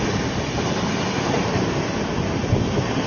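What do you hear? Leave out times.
Two trains running side by side on parallel tracks, heard from inside the moving passenger train: a steady rumble of wheels on rail with the rhythmic clatter of wheels over rail joints, swelling and easing as the coaches pass.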